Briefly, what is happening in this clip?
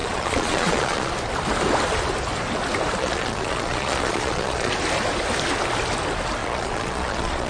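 Steady, soft rushing of flowing water, like a stream, swelling gently now and then.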